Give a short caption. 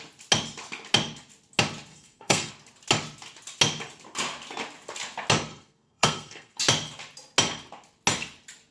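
Hammer striking a steel chisel to chip a hole through a concrete wall.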